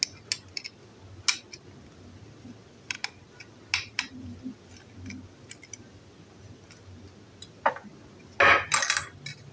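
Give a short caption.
Small plastic toy-train parts, a screwdriver and loose screws clicking and clattering on a tabletop as they are handled and set down.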